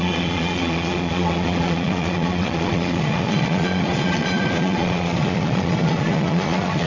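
Old Kolkata tram car running along its tracks, heard from inside the car: a loud, steady rumble of wheels on rail and rattling car body under a constant low hum.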